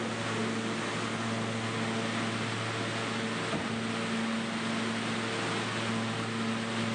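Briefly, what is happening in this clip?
An R46 subway train stands at the platform with its doors open, giving off a steady electrical and ventilation hum with a low drone.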